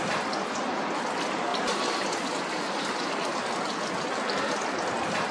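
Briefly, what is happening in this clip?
Rain falling steadily, a dense hiss of water with many small drop ticks.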